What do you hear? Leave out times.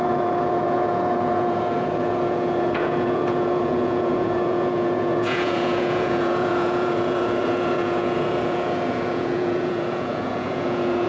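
Powermatic 22-44 drum sander running with a steady hum.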